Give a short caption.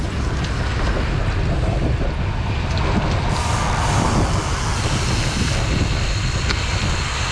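Wind buffeting the microphone of a camera riding on a moving road bike: a steady low rumble, with road traffic noise underneath.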